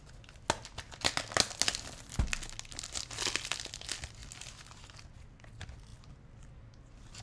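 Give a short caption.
Plastic shrink wrap on a camera box being cut, torn and crinkled off by hand, with small taps and rustles between.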